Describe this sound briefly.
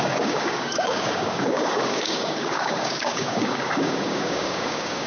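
Sea kayak paddle strokes dipping and splashing in calm water inside a sea cave, with water lapping against the rock. There are several uneven splashes.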